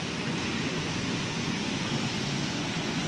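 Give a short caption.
Steady din of palm oil mill machinery.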